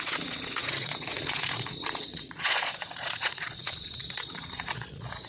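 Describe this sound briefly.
Steady, high chorus of night insects, with scattered rustles and clicks of hands handling things close by.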